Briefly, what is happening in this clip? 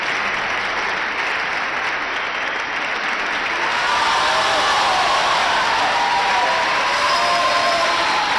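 Concert hall audience applauding continuously.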